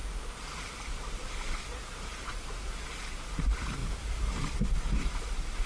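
Wind rumbling on the microphone over faint water sounds of a kayak in shallow water, with three dull thumps a little past the middle.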